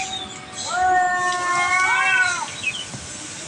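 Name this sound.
cat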